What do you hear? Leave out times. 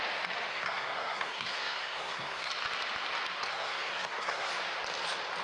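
Ice hockey shooting practice: sharp knocks of a stick on a puck and of pucks striking the goalie's pads and the boards, scattered over a steady loud hiss.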